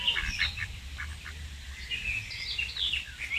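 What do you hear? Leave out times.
Birds chirping and calling in many short, quick notes, with a low steady rumble underneath.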